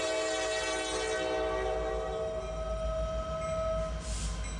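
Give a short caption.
Norfolk Southern diesel freight locomotive's multi-chime air horn blowing two long blasts.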